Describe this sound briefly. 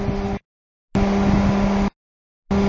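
Hydraulic press power pack, an electric motor driving the oil pump, running with a steady hum.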